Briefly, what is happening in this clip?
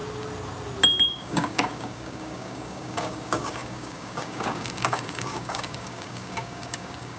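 Chopped onions sizzling in oil in a frying pan, with a steady hiss.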